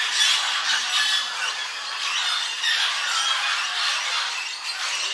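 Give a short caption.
A large mixed flock of parrots, mostly mealy amazons, squawking and chattering without pause, many harsh calls overlapping into one dense din.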